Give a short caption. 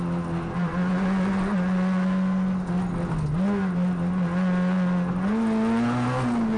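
Peugeot 106 Rallye Group A car's four-cylinder petrol engine heard from inside the cabin, driven hard on a rally stage. The engine is held at high, steady revs for long stretches.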